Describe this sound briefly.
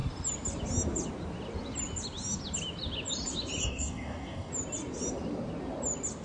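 Small birds chirping repeatedly in short high calls over a steady low background of outdoor noise.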